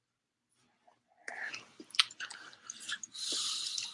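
A child's mouth noises close to the microphone, starting about one and a half seconds in: a run of smacks and clicks, then a longer breathy hiss near the end.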